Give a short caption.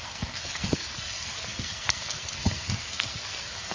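Steady rain falling on wet foliage, with a continuous hiss and many close drops ticking and tapping, some heavier than others.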